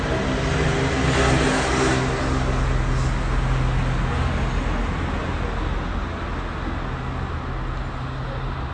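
Street traffic: a motor vehicle's engine runs steadily with a low hum, and the noise swells briefly about one and a half seconds in, as a vehicle passes.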